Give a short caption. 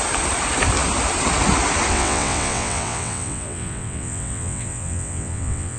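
Waves and wind at the seashore, with wind buffeting the microphone.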